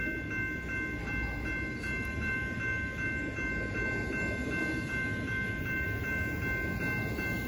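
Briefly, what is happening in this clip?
Loaded intermodal freight train rolling past at close range: a steady rumble of wheels on rail as the double-stack container cars and trailer flatcars go by, with a steady high-pitched whine running over it.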